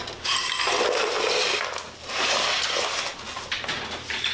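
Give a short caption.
A broom sweeping loose debris across a tile floor and a plastic shovel scooping it up, with irregular clattering and scraping of hard bits of trash.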